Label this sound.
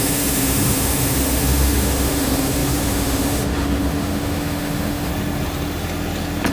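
carpet extractor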